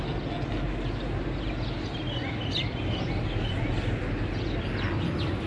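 Steady low background hum of a cattle market shed, with small birds chirping a few times around the middle.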